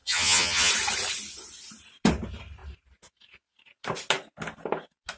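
A glass of water poured into an aluminium pressure cooker that already holds water: a splashing pour starts about half a second in, lasts about two seconds and tails off. A few short clatters follow.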